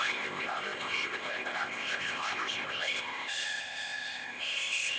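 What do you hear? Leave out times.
Road traffic with vehicle horns sounding several times over a steady rumble of passing vehicles, mixed with voices.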